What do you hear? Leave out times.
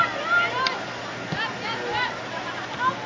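Several voices talking and calling out over one another, no words clear: spectators and players at a soccer game, with some high-pitched shouts.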